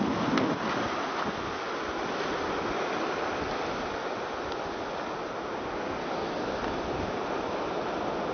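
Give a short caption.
Ocean surf washing in, rising and falling in slow swells, with wind rumbling on the microphone.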